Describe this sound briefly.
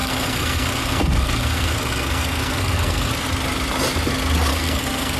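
2011 Toyota Avanza S's four-cylinder VVT-i engine idling steadily with a rough sound, which the uploader puts down to valve clearance that is too loose.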